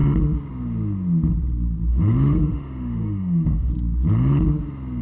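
Porsche Cayenne E-Hybrid's 3.0-litre twin-turbo V6 revved through an aftermarket sport exhaust, heard from the tailpipes: three throttle blips, each rising and falling over about a second, roughly two seconds apart.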